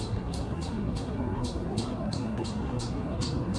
Area around Blackwell Forest Preserve
Birds, fisherman, wind, water